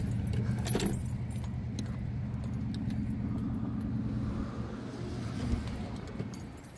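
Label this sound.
car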